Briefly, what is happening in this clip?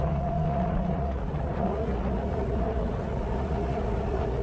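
Datsun 240Z's straight-six engine heard from inside the car, pulling up through the gears, its pitch climbing steadily and dropping back at each shift.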